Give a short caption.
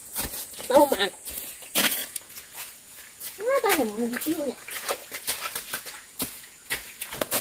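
A few short wordless vocal cries or groans from a person, rising and falling in pitch.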